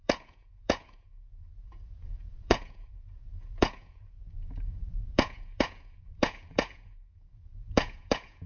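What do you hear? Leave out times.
Semi-automatic pistol shots fired in quick pairs and short strings.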